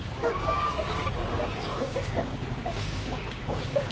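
Chickens clucking, with short calls scattered throughout.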